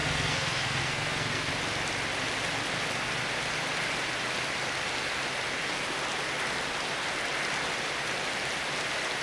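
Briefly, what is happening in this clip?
Heavy rain pouring steadily onto the road and the awning overhead.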